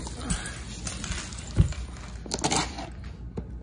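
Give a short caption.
Packing tape being peeled and ripped off a cardboard box, with scraping and knocks of the cardboard flaps.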